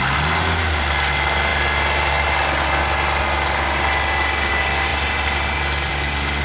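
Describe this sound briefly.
Kubota BX sub-compact tractor's three-cylinder diesel engine running.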